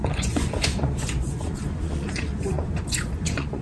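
A person chewing a soft green tea Swiss roll with cream filling, faintly, with small irregular mouth clicks scattered through.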